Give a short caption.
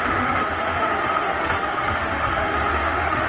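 Tractor diesel engine idling steadily, with no change in speed.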